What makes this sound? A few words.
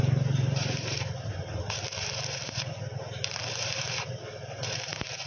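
arc welder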